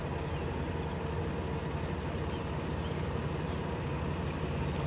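A steady low rumble with a hiss over it, unchanging throughout, that cuts off abruptly at the very end.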